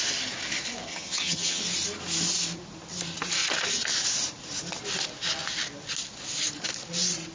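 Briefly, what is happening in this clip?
A square of origami paper being folded by hand on a desk: paper rustling and sliding, with a few sharp crisp clicks as creases are pressed in.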